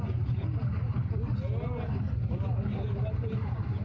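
People's voices over a loud, steady low rumble.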